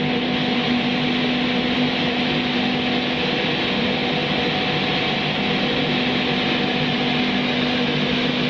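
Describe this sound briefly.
Class 91 electric locomotive of an East Coast InterCity 225 standing at the platform, giving a steady hum with a few held tones.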